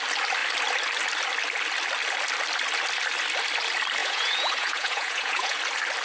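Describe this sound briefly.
Small garden waterfall trickling and splashing steadily over stone steps into a shallow rocky stream bed.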